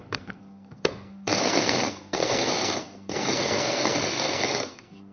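A Kenwood 450 W electric mini chopper is run in three loud pulses, its blades grinding whole biscuits into crumbs. A few clicks come first as the motor unit is seated on the bowl.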